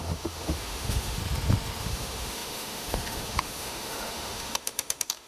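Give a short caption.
Knocks and rattles of fence wire and a wooden stick being handled while a brace wire is twisted tight on a wooden corner post, over a steady hum. The sound drops out abruptly several times, with quick runs of clicks.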